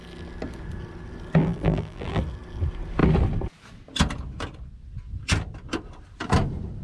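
Scattered knocks and clunks of handling, then three sharp metallic clicks or bangs about a second apart, from the latched steel door of a center-pivot irrigation control panel being worked open.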